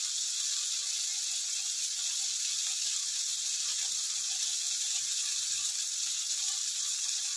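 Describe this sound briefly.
Beef and steamed eggplant frying in oil in a wok: a steady, fine crackling sizzle.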